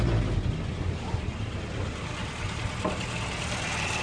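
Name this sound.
jeep engine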